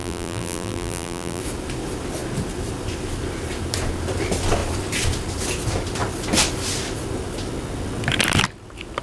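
Close handling noise from hands working at hair and a headband near the microphone: soft rustling and scattered small clicks over a low room hum. A loud, brief rubbing noise comes near the end, and the sound then drops away abruptly.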